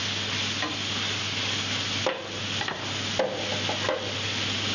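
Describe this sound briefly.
Chicken and spices sizzling and frying in the hot pan of a FRIMA VarioCookingCenter, the spices being seared. A metal spatula stirs them, scraping and knocking against the pan a handful of times.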